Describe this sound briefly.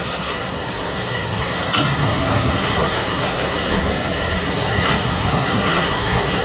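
NER Q6 0-8-0 steam locomotive moving slowly past, with a steady hiss of escaping steam. A few sharp clanks come at irregular moments.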